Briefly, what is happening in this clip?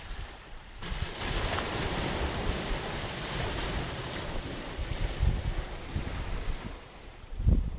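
Ocean surf breaking and washing up the beach.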